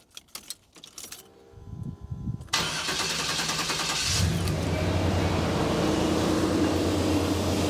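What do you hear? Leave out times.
1989 Chevy K1500 pickup's engine being started: a few clicks and a brief crank.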